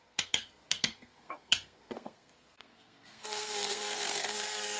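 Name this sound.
mallet and chisel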